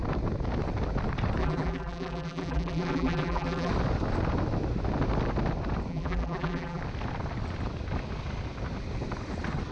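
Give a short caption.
Wind buffeting the microphone over the steady running of a Honda Transalp 600's V-twin engine as the motorcycle rides along a dirt track.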